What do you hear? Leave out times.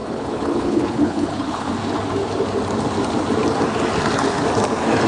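H0 scale model train running on the track, a steady rumble of motor and wheels that grows louder as it approaches and passes close by, with a few light clicks.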